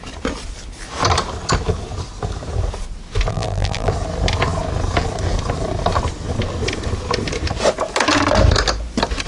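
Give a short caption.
Hand-cranked die-cutting machine turning.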